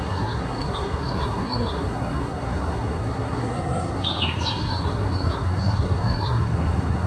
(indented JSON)
{
  "title": "Leigh Woods National Nature Reserve, Bristol, UK - Birdcalls after the rain",
  "date": "2015-02-13 16:50:00",
  "description": "This recording was taken on a raised embankment that used to be part of an iron age hill fort, so I was almost level with the tree canopy.\nAs well as the birds you can hear the drone of traffic on the road in the nearby gorge, and at around 2 mins some people jog past on the path to the left.\n(rec. zoom H4n)",
  "latitude": "51.46",
  "longitude": "-2.64",
  "altitude": "108",
  "timezone": "Europe/London"
}